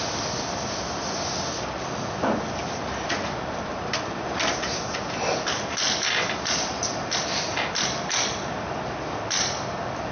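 Chalk writing on a blackboard: a run of sharp taps and short scratches as the chalk strikes and drags across the board, most frequent from about five and a half seconds in.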